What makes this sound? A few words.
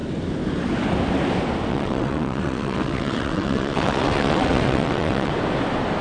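ocean waves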